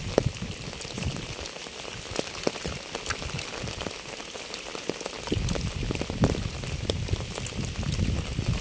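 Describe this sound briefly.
Rain falling on a wet asphalt path and its puddles, many separate drops pattering over a steady hiss.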